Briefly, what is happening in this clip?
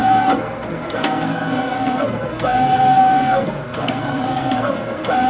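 Direct-to-garment printer printing on two T-shirts.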